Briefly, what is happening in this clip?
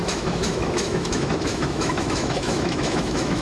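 Oil-fired steam locomotive running along the track, heard from its cab: a quick, even, rhythmic clatter over a constant rushing noise.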